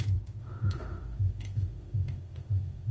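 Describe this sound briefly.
Small, sharp metal clicks and scrapes of a brass lock core and a flat steel tool being handled together, scattered irregularly, as a small retaining part is worked off the back of an American Lock 1100 padlock core.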